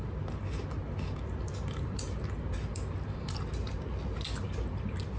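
Someone eating chicken tandoori: soft, wet chewing and mouth clicks, scattered and irregular, over a steady low hum.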